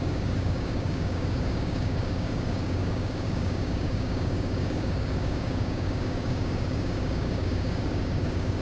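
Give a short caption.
Loud, steady drone of a ship's engine-room machinery running, a constant noise with steady hums and no change throughout.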